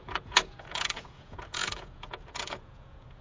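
Plastic engine cover being fitted back on over the engine: a quick run of sharp clicks, then three short scraping rattles as it is worked into place.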